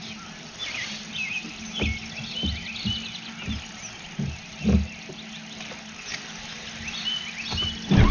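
Small birds chirping faintly over a steady low hum, with a handful of soft knocks on the boat deck. A louder sudden thump comes near the end.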